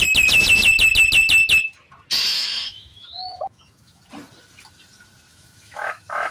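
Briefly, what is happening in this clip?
Nias hill myna calling: loud whistles and harsh squawks in two bouts.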